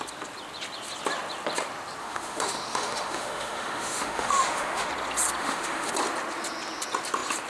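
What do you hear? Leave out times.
Tennis rally on a hard court.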